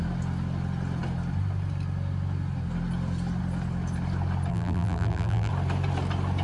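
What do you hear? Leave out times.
Heavy diesel engine of earthmoving machinery running steadily.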